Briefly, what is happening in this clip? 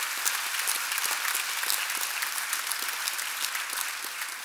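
Audience applauding.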